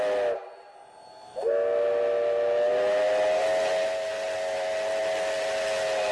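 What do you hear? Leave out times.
Steam whistle of a Durango & Silverton K-36 narrow-gauge steam locomotive, No. 481, sounding three long blasts, each a chord of several notes that sags slightly in pitch as it cuts off.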